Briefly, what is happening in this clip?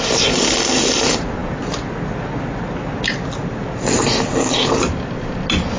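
Shaved ice being spooned and eaten close to the microphone.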